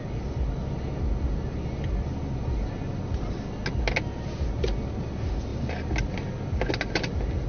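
Steady low rumble of a car's idling engine heard inside the cabin, with a scatter of small sharp clicks and taps from handling small objects, about a handful of them in the second half.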